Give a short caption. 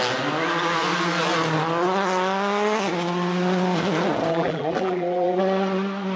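Rally car engines revving hard.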